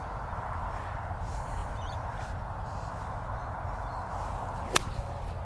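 A lead-weighted Bridgestone blade iron strikes a golf ball once, a single sharp click about four and a half seconds in, over steady background hiss. The ball is struck right in the middle of the blade.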